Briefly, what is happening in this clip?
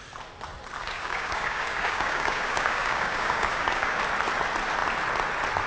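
Audience applauding.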